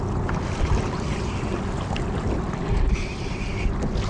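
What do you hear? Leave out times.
Wind buffeting the microphone and water noise around a kayak while a hooked fish is fought on a spinning reel, with a few knocks of handling.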